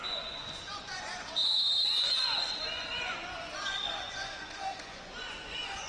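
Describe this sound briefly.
Referees' whistles blowing in short, shrill blasts several times.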